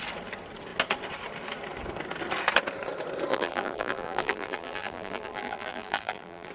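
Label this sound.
skateboard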